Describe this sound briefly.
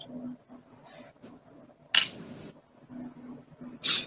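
Medium flat paintbrush tapping acrylic paint onto a canvas.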